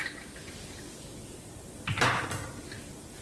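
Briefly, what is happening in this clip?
A small handheld knife sharpener being handled and fiddled with.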